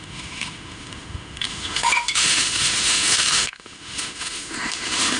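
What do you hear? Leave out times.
Light metallic clinks and rustling as corroded metal aircraft wreckage parts are handled among dry leaves and grass.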